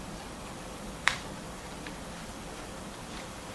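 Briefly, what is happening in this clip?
Plastic speaker grille strip of a Sony VAIO Duo 13 being peeled and pried off its strong adhesive: a few sharp plastic clicks and snaps.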